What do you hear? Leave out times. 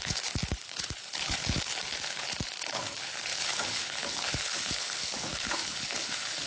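Fresh curry leaves spluttering in hot oil with mustard seeds, chillies and ginger, the tempering (tadka) for lemon rice.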